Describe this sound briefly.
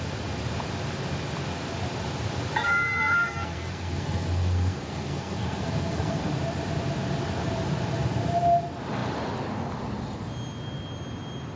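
Electric streetcar running past close by with a low rumble.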